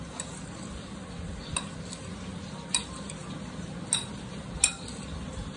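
A spoon stirring chickpea and chopped-vegetable chaat in a glass bowl. The mixing runs steadily, with a sharp clink of the spoon against the glass about once a second.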